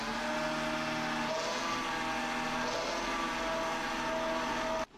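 Food processor's electric citrus-press attachment running steadily as a lemon half is pressed onto its spinning reamer cone. The motor cuts out about five seconds in, and a couple of light knocks follow.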